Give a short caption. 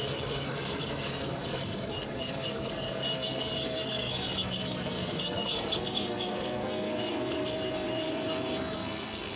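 Motorcycle engines running in traffic, a steady mix of engine and road noise.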